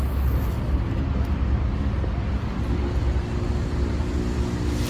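Steady low outdoor rumble at the seaside, with a faint hum joining in about halfway through and a short hiss near the end.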